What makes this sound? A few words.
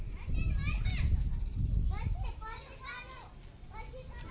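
voices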